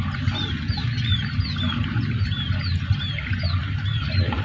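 Birds chirping over and over in short, high, arched notes, about three a second, over a faint low rumble.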